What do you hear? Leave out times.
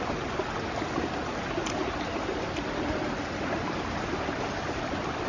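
Shallow stream running over rocks, a steady rush of water, with a few short sharp clicks scattered through it.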